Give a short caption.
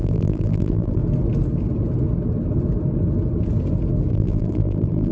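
Cabin noise inside a moving 2001 Audi A4 2.8 Quattro: a steady low rumble of road, tyre and engine noise.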